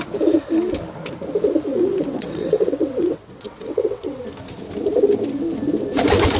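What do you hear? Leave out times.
Homing pigeons cooing, a low warbling that comes and goes over and over, with short bursts of rustling now and then.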